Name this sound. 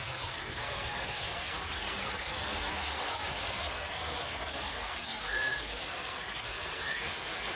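cricket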